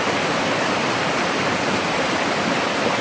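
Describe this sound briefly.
Mountain stream rushing over rocks and small cascades, a steady, even water noise.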